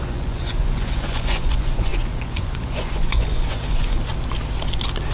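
Carving knife making small V-cuts in basswood: faint, irregular scraping and clicking strokes, over a low steady hum.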